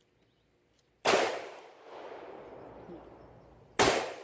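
Two 9mm semi-automatic pistol shots, about 1.2 s and 4 s in, each sharp crack followed by a long fading tail.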